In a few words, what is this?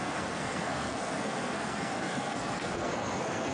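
stream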